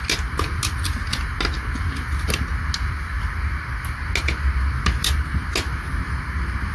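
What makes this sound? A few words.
chip removal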